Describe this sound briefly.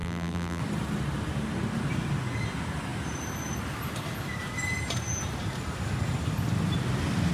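Steady street ambience of road traffic.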